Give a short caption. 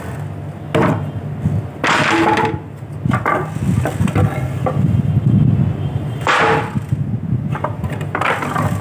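A series of sharp wooden knocks and cracks, about eight of them at uneven intervals, over a steady low hum.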